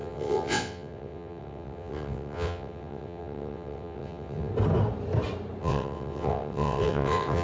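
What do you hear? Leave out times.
Pots and pans clattering and a cupboard door being worked while rummaging for a small saucepan: clusters of knocks and metallic clinks, some ringing briefly, with pauses between them. A steady low hum runs underneath.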